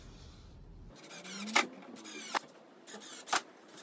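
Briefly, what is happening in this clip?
Cordless drill-driving screws into a pine slat rail in many short bursts.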